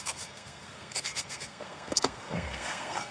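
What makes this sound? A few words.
knife scraping wood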